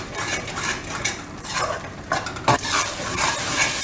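A metal spoon scraping and stirring ground masala with dry spices around a metal pan, the paste sizzling in hot oil as the spices roast; the sizzle grows louder about two and a half seconds in, and the spoon gives a sharp clink against the pan near the end.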